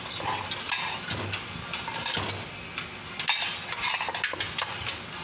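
Metal wiring and parts of an old electric stove rattling and clinking as they are handled and pulled out, in a string of short knocks over a steady background noise.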